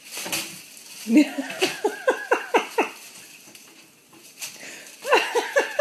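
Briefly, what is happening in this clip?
A person laughing in two bursts of rapid, falling "ha-ha" syllables.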